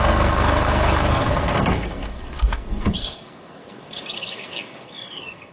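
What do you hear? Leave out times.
A game-drive vehicle's engine running steadily.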